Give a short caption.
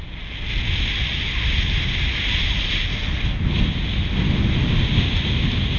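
Wind buffeting the microphone over the steady wash of surf.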